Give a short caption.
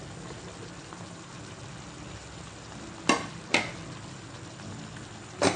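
Vegetables frying in a pan, a steady sizzle.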